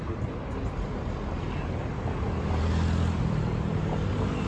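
Road traffic passing on a wide city road: steady tyre and engine noise, with a vehicle's engine hum growing louder from about halfway through.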